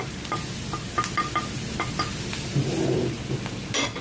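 Onions frying in oil in a pan, with a wooden spoon tapping and scraping spice powder off a ceramic plate in a string of sharp clicks, and a louder clatter about four seconds in as the plate is set down on the stove.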